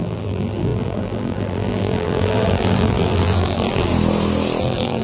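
Motor vehicle engine going past, growing louder to a peak about halfway through and then fading, with tyre hiss at its loudest.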